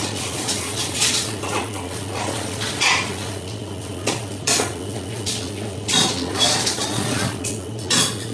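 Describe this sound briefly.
Scattered clinks, taps and knocks of cutlery and pans being handled during cooking, irregular and varying in loudness, over a steady low hum.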